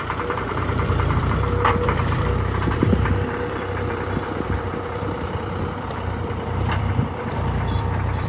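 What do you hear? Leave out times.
Heavy diesel engine running steadily.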